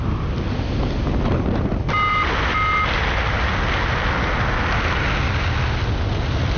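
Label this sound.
variometer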